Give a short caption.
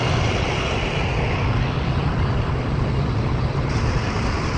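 A vehicle engine idling steadily: a constant low hum over a noisy background.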